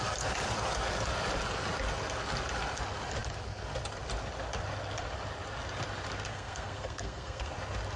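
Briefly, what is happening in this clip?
Hornby OO gauge model train running past on a layout: the wheels click over the rail joints many times, irregularly, over a steady low hum.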